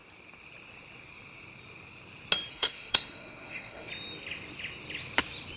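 Machete chopping a thin bamboo stalk: three quick sharp strikes about a third of a second apart, each with a brief ringing tone, and one more strike near the end. Under it a steady high insect drone fades in, with a few bird chirps.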